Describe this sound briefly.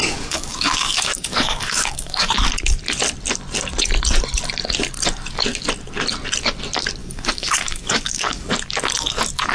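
Two people chewing macarons close to the microphone: dense, irregular crunching and crackling of the shells as they bite and chew.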